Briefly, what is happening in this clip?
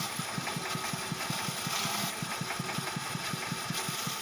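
Large band saw running steadily, its blade cutting a wooden block into thin strips, with a rapid, even pulse under the running noise.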